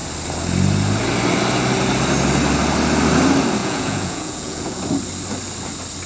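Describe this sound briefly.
Toyota Land Cruiser 80 Series 4.2-litre turbo-diesel engine labouring under load as the truck crawls up a deep rutted track. The revs surge and ease off several times.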